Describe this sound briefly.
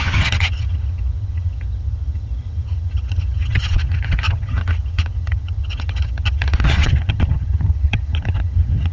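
Irregular scraping and rubbing noise in several separate bursts.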